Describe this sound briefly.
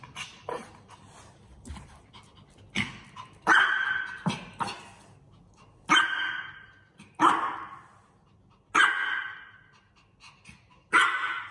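A small dog barking.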